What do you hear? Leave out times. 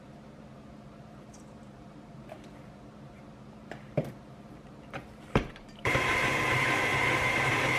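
KitchenAid Classic Plus tilt-head stand mixer: a few knocks.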